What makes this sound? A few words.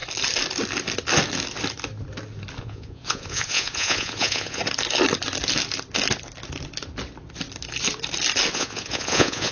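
card pack wrapper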